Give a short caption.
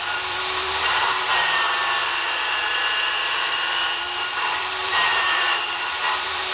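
A power saw cutting through a green ribbed plastic septic tank riser. The motor's pitch dips and recovers again and again as it works through the cut.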